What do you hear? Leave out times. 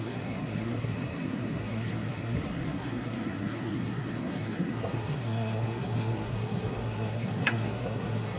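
Steady hum and rush of a kitchen range hood fan running over the stove, with a few light clicks of tongs against a nonstick frying pan.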